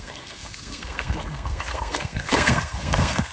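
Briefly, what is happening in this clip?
Water sloshing and splashing in a shallow stream as someone wades through it, rising and falling in uneven swells with scattered small knocks.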